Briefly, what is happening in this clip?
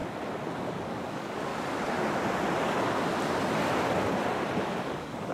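Sea surf washing on a shore.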